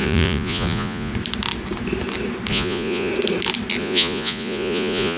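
Crinkling and crackling of a Goldback gold-foil note as fingers fold and crease it, with a run of sharp crackles clustered in the middle.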